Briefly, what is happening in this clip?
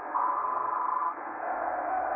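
Shortwave receiver in lower sideband being tuned across the 80 m amateur band: a steady hiss of band noise, with a few short steady tones as the tuning passes signals.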